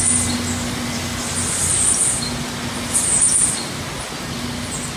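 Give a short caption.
Storm ambience outside a window: a steady hiss with four brief swells, like gusts, and a faint low hum that comes and goes.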